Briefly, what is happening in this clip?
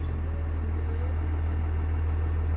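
Dump truck's diesel engine running steadily as the bed is tipped, heard from inside the cab.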